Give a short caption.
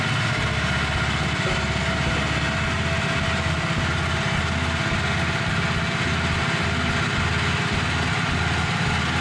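Small engine of a ride-on mini loader running steadily as the machine is driven and manoeuvred.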